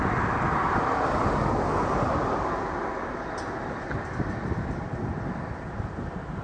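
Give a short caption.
Electric commuter train running slowly on the depot tracks.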